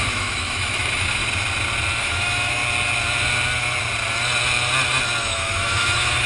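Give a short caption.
Two-stroke ROK kart engine heard from the driver's seat, revving up along the straights and falling off into the corners, its pitch climbing and dropping several times over a steady hiss.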